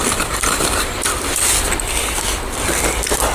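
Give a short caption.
Paper popcorn bag crinkling and rustling as a hand rummages inside it, a steady scatter of small crackles.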